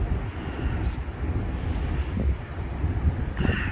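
Wind rumbling and buffeting on the microphone outdoors, an irregular low rumble with faint background hiss.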